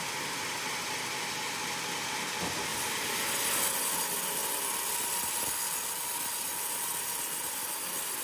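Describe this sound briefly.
Sawmill band saw running and cutting through a coconut log: a steady hiss with a constant whine.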